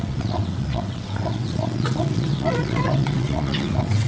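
A chicken clucking faintly and steadily, with a short cluck about three times a second.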